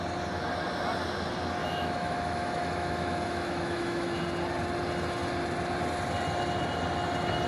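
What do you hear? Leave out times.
A convoy of heavy lorries' diesel engines running together under load in a steady, continuous din that grows slightly louder.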